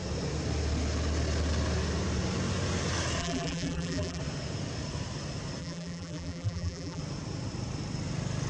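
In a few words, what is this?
background noise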